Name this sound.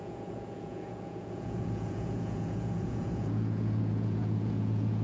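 boat engine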